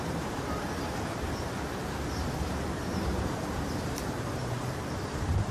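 Steady outdoor hiss with low gusts of wind buffeting the microphone and faint high chirps repeating about twice a second. A single sharp click comes about three and a half seconds in.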